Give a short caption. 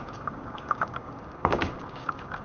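A Maltese puppy's paws and claws on a plastic mesh pee tray: scattered light clicks and taps.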